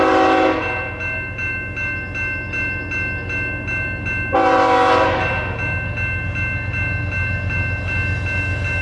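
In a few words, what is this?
train horn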